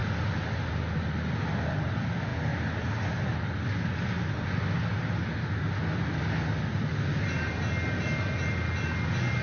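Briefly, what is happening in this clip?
Diesel-hauled passenger train running steadily, with a continuous low engine drone and rail noise.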